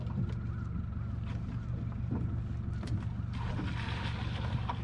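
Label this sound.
water splash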